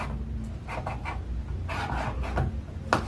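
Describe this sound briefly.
Acrylic paint marker tip scratching short strokes on a canvas through the slots of a plastic stencil, faint and in irregular bursts, with a couple of sharper clicks.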